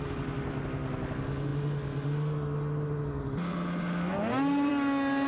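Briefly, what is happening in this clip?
Polaris Khaos 850 snowmobile's two-stroke twin engine running at a steady cruise, with the revs rising and falling several times as the throttle is worked.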